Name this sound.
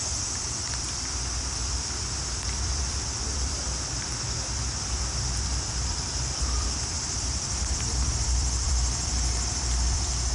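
insects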